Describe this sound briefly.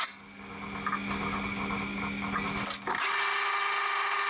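Metal lathe turning down a screw blank to thread diameter: three long cutting passes of the tool bit on the spinning work, each a loud, steady cutting sound.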